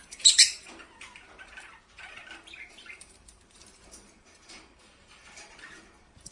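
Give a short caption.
Pet lovebirds in a cage chirping and chattering softly, broken by four loud, sharp bursts of wing-flapping or shrill calls spread through the stretch.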